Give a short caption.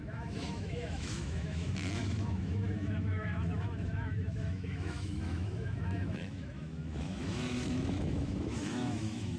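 Motocross bike engines revving and rising and falling in pitch as riders race round a dirt track.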